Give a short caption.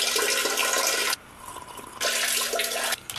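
Toilet flushing.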